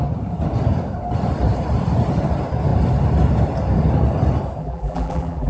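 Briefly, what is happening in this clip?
Road noise inside a moving vehicle: a continuous low rumble from tyres and drivetrain that swells and eases as the vehicle drives along.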